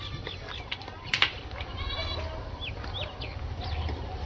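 A short, pulsing animal call about two seconds in, followed by a few brief high chirps, over a steady low hum.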